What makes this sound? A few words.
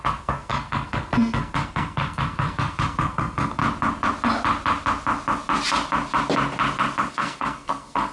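mallet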